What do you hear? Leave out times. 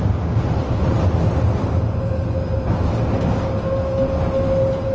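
Tram running along its track: a steady low rumble of wheels on rails.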